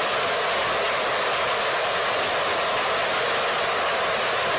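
Gilmour Space Phoenix third-stage liquid-fuelled rocket engine firing on a test stand in a sustained steady burn. The exhaust noise is loud and even, with no change in pitch or level.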